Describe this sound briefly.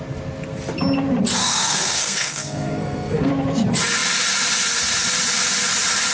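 Laser tube cutting machine's cutting head cutting a round metal tube turned in a rotary chuck.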